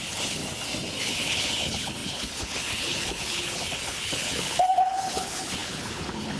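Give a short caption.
Steam locomotive hauling a passenger train past, with steam hissing and the wheels clattering on the rails.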